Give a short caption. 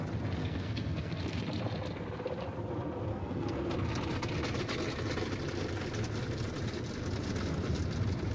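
Automatic tunnel car wash heard from inside the car: a steady rushing of water spray and foam on the body with the wash machinery running.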